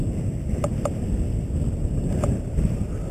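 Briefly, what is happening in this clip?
Wind buffeting a camera microphone during a fast descent on snow, a dense low rumble mixed with the hiss of skis or board sliding on snow, with a few sharp clicks.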